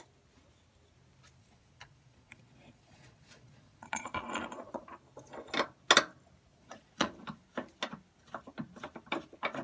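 Metal clicks and clinks of a steel body mount bolt and mount plate being handled and threaded in by hand under a pickup cab. There is a single click at the start, scraping about four seconds in, and a sharp clank just after six seconds. A run of irregular clicks follows.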